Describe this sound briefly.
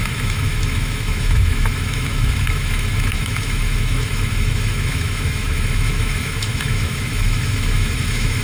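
Heavy rainstorm: a steady, muffled low rumble of rain and wind, with a few sharp ticks of drops striking the camera.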